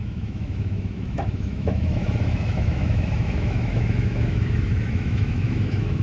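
Small motor scooter engine running at low speed close by as it creeps past, getting louder from about one and a half seconds in. Two short clicks are heard a little before that.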